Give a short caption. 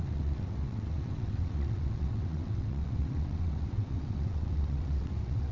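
Steady low background rumble, even throughout, with no distinct sounds standing out.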